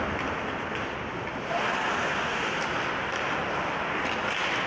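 Ice hockey play on the rink: skates scraping across the ice in a steady noise, with several sharp clacks of sticks striking the puck.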